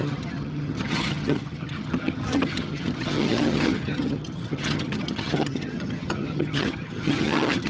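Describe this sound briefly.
Indistinct voices murmuring in the background, with scattered sharp knocks and rustles close to the microphone as cardboard shoe boxes and their tissue paper are handled.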